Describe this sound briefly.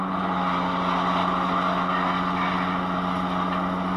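PowerKing PK0915 wood chipper's gas engine running steadily at full speed, with a few brief crackles as branches pass through the chipper.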